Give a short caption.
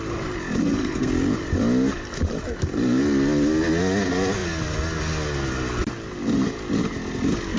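Two-stroke Yamaha dirt bike engine revving up and down over and over under hard throttle, heard from a camera on the rider.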